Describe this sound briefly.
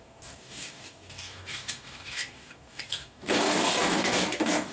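Metal cookware clattering: pots and utensils knocked and rattled in several separate bursts.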